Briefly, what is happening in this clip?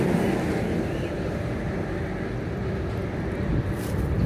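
A heavy truck passing close by.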